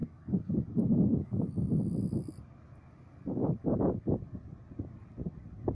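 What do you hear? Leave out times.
Wind buffeting the microphone in uneven low rumbling gusts, with two short lulls.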